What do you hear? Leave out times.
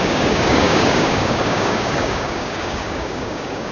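Ocean water sound.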